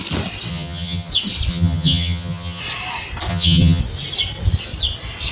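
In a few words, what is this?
bird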